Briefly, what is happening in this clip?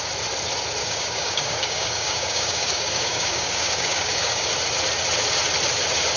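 Combine harvester's diesel engine and threshing machinery running steadily while cutting wheat, with a steady low hum under a broad mechanical rush that grows gradually louder as the machine comes closer.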